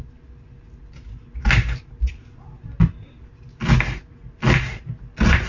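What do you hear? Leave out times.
Kitchen knife chopping an onion on a bamboo cutting board.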